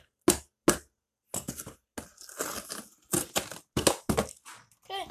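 Cardboard shipping box being torn open by hand: a run of sharp rips and thumps, about two a second at first, with crinkling in between.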